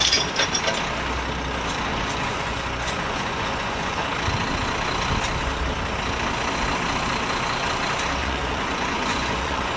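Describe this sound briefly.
Renault Kerax 380 DXi truck's diesel engine running steadily.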